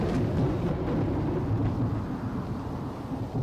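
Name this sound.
rumble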